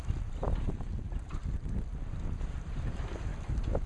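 Wind buffeting the microphone: a loud, unsteady low rumble that covers the scene.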